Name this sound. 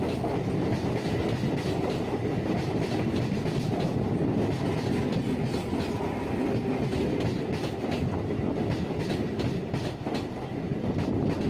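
train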